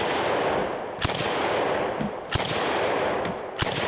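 DDI LA-K12 Puma semi-automatic bullpup 12-gauge shotgun, fitted with a Saiga-style muzzle brake, fired four times in steady succession about a second and a quarter apart. Each loud report is followed by a long echoing tail that carries into the next shot.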